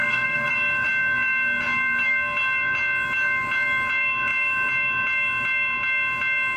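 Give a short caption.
Freight train rolling by with a loud, steady, high-pitched squeal made of several held tones.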